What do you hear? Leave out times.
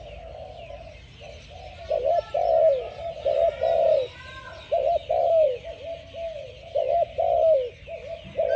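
Spotted dove cooing over and over.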